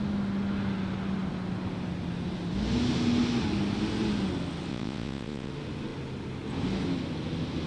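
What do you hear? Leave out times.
Heavy haulage truck towing a transportable house.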